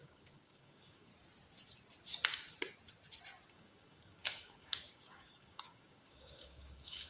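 Lined paper cut-out being handled and unfolded by hand: faint crinkles and a few sharp little paper snaps about two, two and a half and four and a half seconds in, with a soft rustle near the end.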